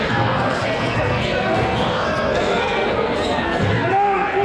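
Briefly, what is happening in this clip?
Basketball bouncing on a hardwood gym floor as players dribble, with spectators' voices echoing in a large gym.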